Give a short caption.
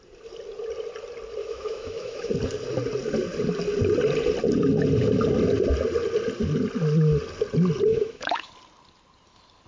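Swimming-pool water sloshing and splashing around an action camera as it dips in and out of the surface.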